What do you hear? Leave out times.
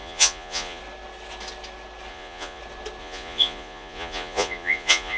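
Scattered clicks and knocks of someone rummaging about while out of sight.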